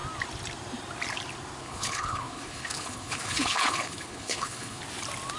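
Hands sloshing and splashing in shallow muddy water, with the loudest splash a little under four seconds in. A short rising-and-falling whistle repeats about every two seconds, three times.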